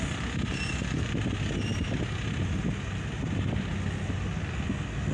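CC 206 diesel-electric locomotive heard approaching at a distance: a steady low engine rumble, broken by many irregular short low thumps.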